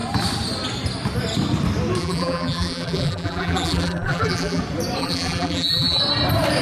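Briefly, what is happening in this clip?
Basketball game in a large gym: a ball bouncing on the court in scattered knocks, under indistinct calling voices of players and spectators.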